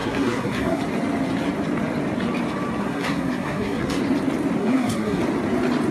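Steady low mechanical hum of a railway station's background machinery, with a few faint scattered clicks and taps.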